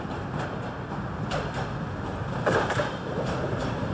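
Passenger train rolling past, a steady low rumble with irregular sharp clicks of wheels over rail joints.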